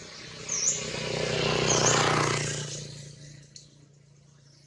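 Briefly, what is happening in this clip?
Short, high bird chirps, four in all.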